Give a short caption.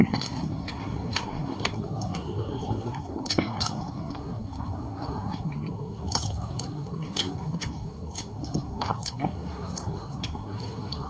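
Close-miked chewing of rice and fish curry, with many short wet mouth clicks and smacks over a steady low hum.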